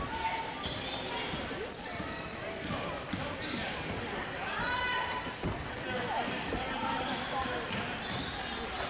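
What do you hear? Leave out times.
Gym crowd noise during a high school basketball game: many spectators talking and calling out, with a basketball being dribbled and sneakers squeaking on the hardwood court. The sound echoes in a large gymnasium.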